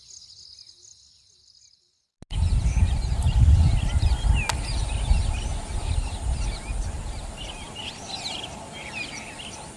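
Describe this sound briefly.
Crickets trilling in a pulsing high band that fades away.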